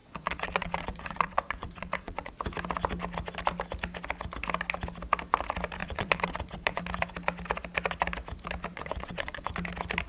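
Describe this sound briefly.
Continuous typing on a NIZ x87 tenkeyless keyboard with electro-capacitive, Topre-style switches.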